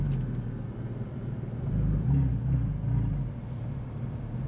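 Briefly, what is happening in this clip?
Porsche 996's flat-six engine, its mufflers bypassed with straight pipes, heard from inside the cabin while driving.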